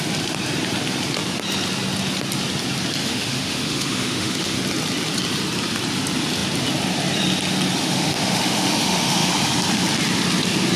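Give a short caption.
Steady rain falling on forest leaves, with scattered sharp drips and taps as drops hit leaves and branches.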